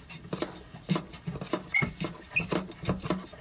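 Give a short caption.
Handling noise.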